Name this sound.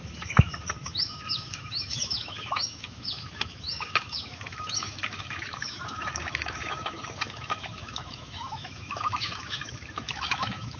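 rooster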